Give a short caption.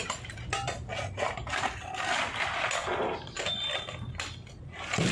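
Handheld electric demolition hammer running, chiselling into concrete with a steady rapid rattle.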